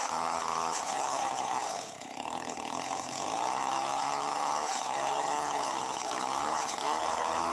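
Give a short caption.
Large Stihl chainsaw cutting into a log under load.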